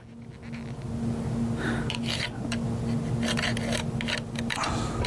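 Marker drawing on a bowling ball's shell along a plastic layout ruler: a series of short, scratchy strokes starting about two seconds in, over a faint steady hum.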